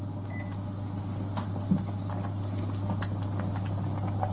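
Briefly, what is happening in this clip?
Induction cooktop humming steadily as it heats a saucepan of water, onions and beef.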